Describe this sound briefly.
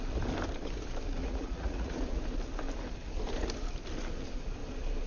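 Electric mountain bike rolling down a rough trail on knobby tyres, with a Vittoria Mazza tyre up front: continuous crunching rolling noise over dirt and stones, many sharp clicks and knocks as the bike rattles over bumps, and a steady low rumble underneath.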